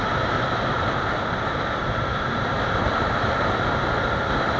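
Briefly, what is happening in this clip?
Wind roaring over an action-camera microphone on a moving Yamaha YZF-R25 motorcycle, mixed with the bike running.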